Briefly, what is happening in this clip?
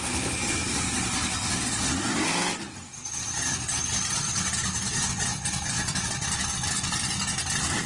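A 421 cubic-inch stroker LS V8 in a 1975 Buick LeSabre starts up and runs loud.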